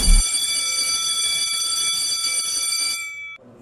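School bell: an electric bell or buzzer giving one steady, loud, high-pitched tone, the signal that the lesson is over. It cuts off a little over three seconds in.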